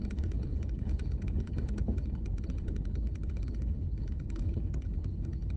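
Car driving along a rough, potholed road, heard from inside the cabin: a steady low rumble of engine and tyres with many small rattles and knocks.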